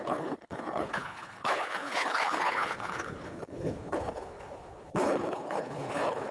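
Skateboard wheels rolling and rattling on a flatbed trailer deck and concrete, with sharp clacks of the board hitting down. The sound breaks off and restarts abruptly a few times.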